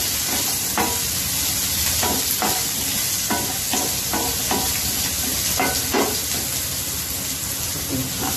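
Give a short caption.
Small onions and whole spices sizzling in oil in a kadai, stirred with a wooden spatula, with irregular scrapes and taps of the spatula against the pan over a steady frying hiss.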